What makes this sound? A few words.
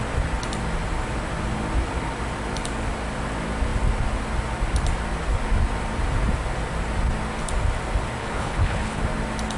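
computer mouse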